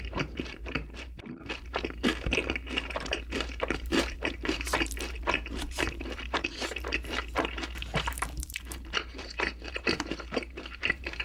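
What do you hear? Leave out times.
Close-miked eating: crunchy chewing of sauced fried chicken in many quick, irregular crackles.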